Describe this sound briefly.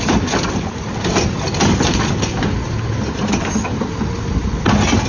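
Automated side-loader garbage truck emptying wheelie bins. The diesel engine runs steadily while the hydraulic arm lifts, tips and sets down the carts.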